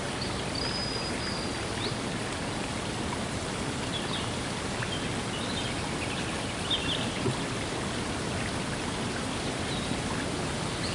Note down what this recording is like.
Ho usato uno Zoom H2n con il filtro antivento nuovo di pacca.